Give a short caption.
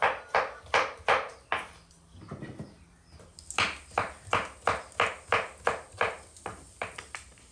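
Kitchen knife chopping pineapple on a wooden cutting board.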